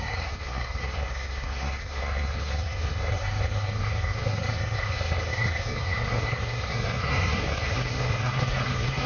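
Diesel locomotive's engine running as it rolls slowly past, a steady low drone with a thin high whine over it. From about six seconds in a second whine slowly rises in pitch.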